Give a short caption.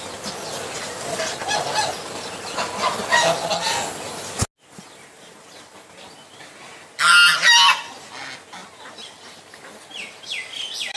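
Domestic geese honking on the water.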